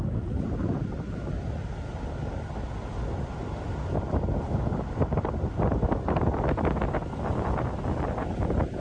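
Loud wind buffeting the microphone over rushing, splashing water, with a faint steady whine through the middle.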